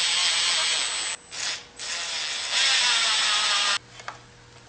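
Cordless drill-driver running in several bursts, driving a screw into the board, for about four seconds, then stopping.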